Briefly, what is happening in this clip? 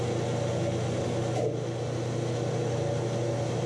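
Rikon bandsaw running with a steady low hum while a wood slab is fed through the blade.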